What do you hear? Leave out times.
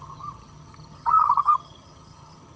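Zebra dove (perkutut) cooing.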